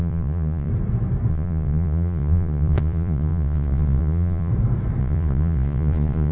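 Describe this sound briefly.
Steady low rumble of a moving car, heard from inside the cabin.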